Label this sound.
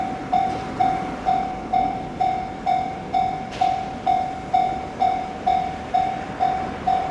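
level crossing alarm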